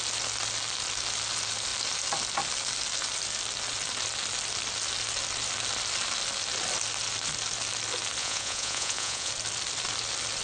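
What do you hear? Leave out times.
Wagyu ribeye steak and vegetables sizzling in a cast-iron skillet.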